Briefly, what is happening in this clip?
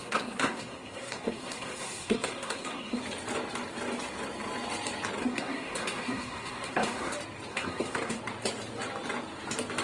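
Wooden spatula stirring thick semolina upma (rava kichadi) in a metal kadai: soft scraping and squelching over a steady low bubbling.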